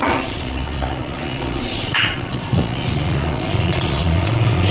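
Kitchenware clinking and knocking as it is handled and set down on a counter: a loud clink just after the start, another about two seconds in, then a few light clicks near the end, over a low steady hum.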